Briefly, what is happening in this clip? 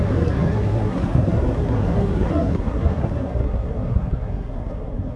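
Wind rushing over the microphone of a BMW F650GS motorcycle at road speed, with its single-cylinder engine running underneath.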